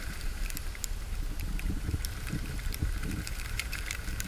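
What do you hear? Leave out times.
Skis sliding and scraping over packed snow during a downhill run: a steady hiss broken by many short scrapes and clicks, over a constant low rumble.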